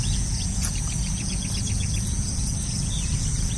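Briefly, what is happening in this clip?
Outdoor field ambience: birds chirping and calling in short repeated notes over a steady high-pitched insect drone, with a low steady rumble underneath.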